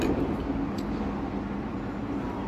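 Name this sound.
spoon on plate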